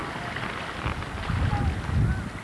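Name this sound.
wind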